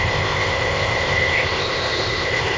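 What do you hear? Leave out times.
Handheld power polisher fitted with a 3M 4100 white Super Shine pad, running steadily with a high whine as the pad buffs hard water spots off shower glass.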